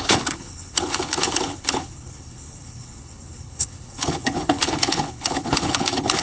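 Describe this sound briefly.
1964 Hermes Ambassador manual typewriter being typed on.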